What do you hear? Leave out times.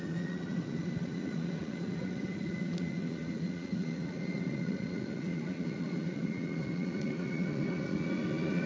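Fokker 100's rear-mounted Rolls-Royce Tay turbofan engines spooling up to takeoff thrust, heard from inside the cabin.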